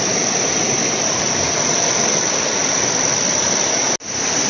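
Steady rush of a fast-flowing, rain-swollen river, with a steady high-pitched insect drone over it. The sound cuts out for an instant about four seconds in.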